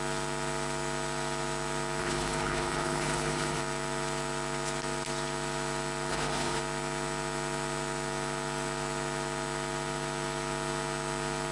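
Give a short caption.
Steady mains hum from an amplified sound system, several steady tones held without change.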